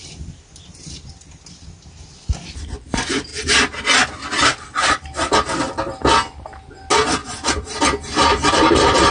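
A metal utensil scraping food around a metal cooking pan in repeated rasping strokes, starting about three seconds in, with a short pause about six and a half seconds in.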